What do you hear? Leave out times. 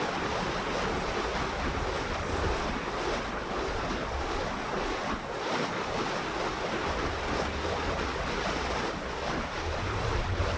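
Steady rushing noise of wind on the microphone.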